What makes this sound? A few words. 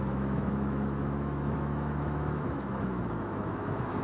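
car engine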